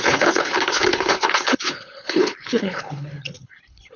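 Toothbrush bristles scrubbing the inside of a Panasonic juicer's plastic motor housing: quick scratchy strokes for about the first two seconds, then sparser, softer brushing.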